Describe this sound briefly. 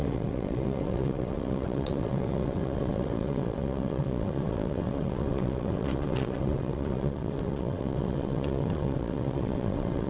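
Cabin noise of an Embraer 190 taxiing, its twin GE CF34-10E turbofans running at taxi power: a steady low rumble with a couple of faint steady hums and a few faint clicks.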